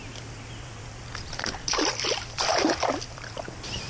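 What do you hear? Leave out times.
A small smallmouth bass dropped back into the river beside the boat.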